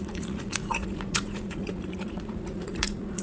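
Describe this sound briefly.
Close-up eating sounds: a person chewing and biting food, with many small mouth clicks and a few louder knocks, over a steady low hum.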